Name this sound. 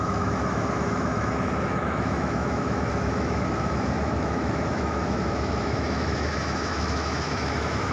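train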